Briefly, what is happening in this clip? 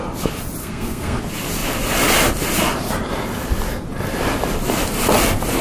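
Scratchy rustling and scraping of loose hay in a plastic barrel feeder.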